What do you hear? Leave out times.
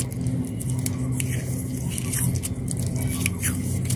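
Scattered clicks, rustles and light scraping of thick insulated copper cables being handled and pushed through the core window of a microwave oven transformer, over a steady low hum.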